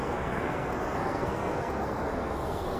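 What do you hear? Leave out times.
Water rushing through the gates of a river dam: a steady, even noise with no change.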